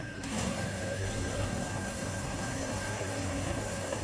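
Steady low background hum, like a fan or air conditioning, with a faint steady tone that comes in about half a second in. No distinct event is heard.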